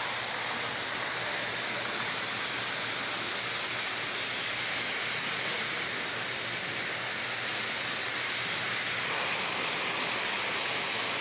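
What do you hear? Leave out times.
Steady rushing rumble of an O scale model train running close by on two-rail track: the brass Great Northern P2 4-8-2 locomotive and heavy kit-built reefer cars rolling on metal rails, with a low steady hum underneath.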